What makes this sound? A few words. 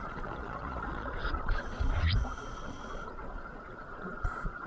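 scuba bubbles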